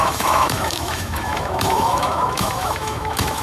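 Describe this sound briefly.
Native chickens clucking, with about seven sharp knocks or snaps at irregular intervals.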